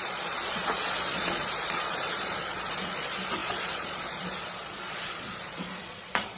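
Taro root cubes sizzling in hot oil in a steel kadai just after a splash of water, a steady hiss that fades over the last couple of seconds. A few clicks of the slotted steel ladle against the pan come near the end.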